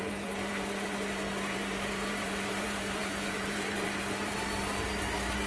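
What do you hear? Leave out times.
Aldi front-load washing machine in its spin stage.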